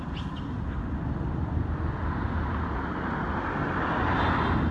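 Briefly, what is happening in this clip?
Steady low outdoor traffic rumble.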